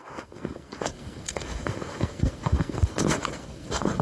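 Handling noise as a phone is set in place on a mossy rock among dry leaf litter: irregular clicks, rustles and knocks, the sharpest knock a little past halfway.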